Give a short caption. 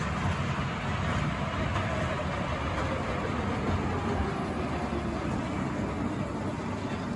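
Wacky Worm kiddie roller coaster train rolling along its steel track, a continuous rumble and rattle of wheels with a wavering wheel whine.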